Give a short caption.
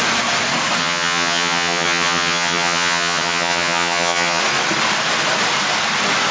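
Märklin H0 model trains running on metal track: a steady, even rushing rattle of wheels and motors.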